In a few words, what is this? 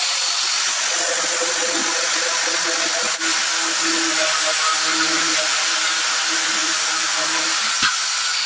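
power drill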